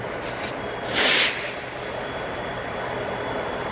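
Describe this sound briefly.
BNSF diesel-electric freight locomotive approaching and rolling slowly past close by, its engine growing steadily louder.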